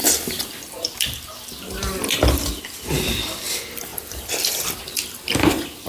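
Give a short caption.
Two people eating water-soaked rice by hand from steel plates: wet squelching and splashing of the rice in its water, chewing, lip smacks and slurps, as irregular short wet clicks.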